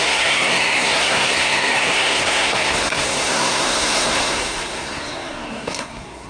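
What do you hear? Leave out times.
Shark upright vacuum cleaner running with a steady rush of suction.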